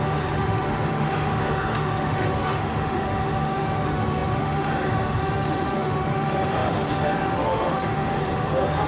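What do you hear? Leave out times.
A steady engine drone with several constant tones, unchanging throughout, with faint voices in the background.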